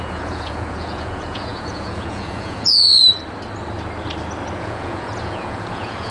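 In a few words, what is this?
whistle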